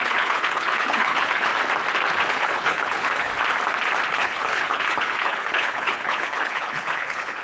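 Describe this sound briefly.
Audience applauding.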